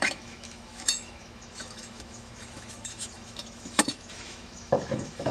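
A few sharp, separate metallic taps and clicks from a hand tool working a stray staple out of the house wrap at the bottom of the door frame.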